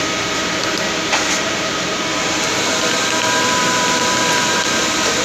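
Steady hum of a powered-up, idling Muratec MW100 CNC lathe, its axes homed and the spindles stopped. A few light clicks sound right at the start, and a faint whine joins about halfway.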